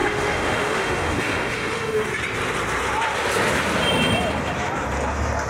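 Heavy demolition machinery running at work: a wheel loader's engine is driven hard as its bucket pushes into a building, in a steady loud din with people's voices mixed in.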